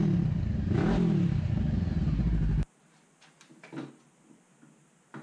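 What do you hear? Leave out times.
Honda CB500X parallel-twin engine idling and being blipped repeatedly, each rev rising and falling in pitch, heard through an aftermarket slip-on muffler and through the stock muffler in turn for comparison.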